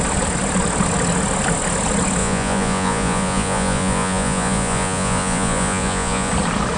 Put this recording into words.
in the summer's grass, near streamlet